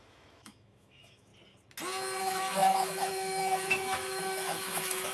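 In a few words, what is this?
hand blender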